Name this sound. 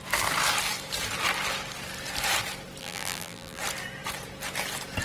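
cabbage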